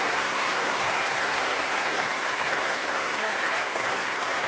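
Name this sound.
audience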